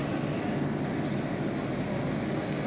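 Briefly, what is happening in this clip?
Dump truck's diesel engine idling steadily.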